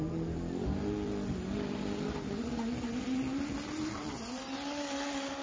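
Drag-racing car's engine at high revs, its pitch climbing slowly in a few small steps, over loud tyre squeal.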